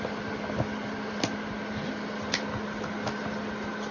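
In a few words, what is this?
Blu-ray case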